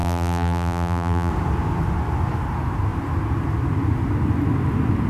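Steady low rumble of distant motor-vehicle noise.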